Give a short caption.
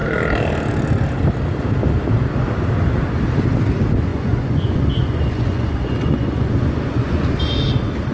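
Steady wind and road noise from a moving motorcycle in city traffic, with short vehicle horn toots.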